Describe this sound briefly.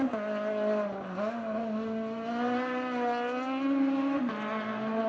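Hillclimb race car's engine at full throttle.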